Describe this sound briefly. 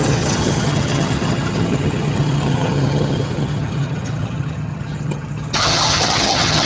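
Diesel engines of a JCB backhoe loader and a farm tractor running.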